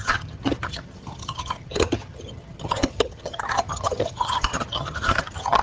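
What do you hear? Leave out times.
Thin, brittle sheet ice being bitten and chewed: a dense, irregular run of sharp crunches and crackles.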